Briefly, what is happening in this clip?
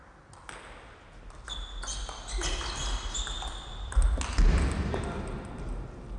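Table tennis rally: a table tennis ball clicking off bats and bouncing on the table, each hit a sharp click with a short high ping.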